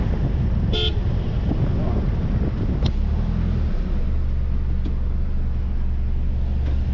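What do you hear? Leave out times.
A four-wheel drive's engine running, with a heavy, steady low rumble of wind and cab noise on the microphone.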